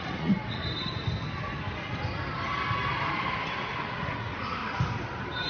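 Spectators chattering in a large gym, with two sharp thuds of a ball on the wooden floor, about half a second in and again about five seconds in.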